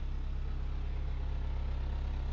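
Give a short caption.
Toyota Previa engine idling steadily, its exhaust running through a freshly fitted rear muffler.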